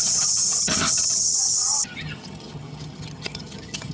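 A steady high-pitched drone of insects, which cuts off abruptly about two seconds in to a fainter, higher hiss with light footsteps on a dirt path.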